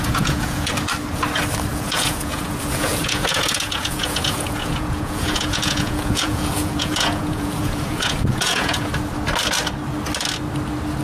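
Irregular clicks, taps and knocks of gear being handled close by, over a faint steady hum.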